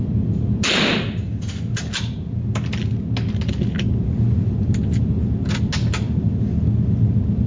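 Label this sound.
rifle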